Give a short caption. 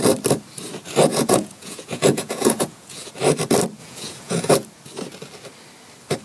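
Knife blade shaving thin curls down a wooden stick to make a feather stick.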